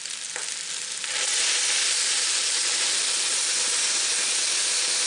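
Meat and onions sizzling quietly in a hot cast-iron Dutch oven, then about a second in red wine is poured in and hits the pan with a sudden loud, steady hiss of boiling liquid and steam.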